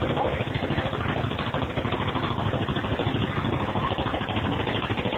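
Excavator's diesel engine running, faint and thin, with a fast steady clattering rattle.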